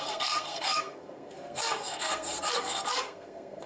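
Hand file on a forged steel hasp clamped in a vise, cleaning up hacksaw cuts. There are two runs of short, quick rasping strokes, about three and then about five, with a brief pause between.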